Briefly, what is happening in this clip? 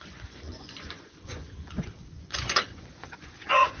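A rooster crowing.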